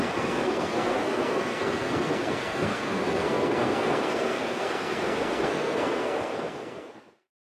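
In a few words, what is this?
jet engine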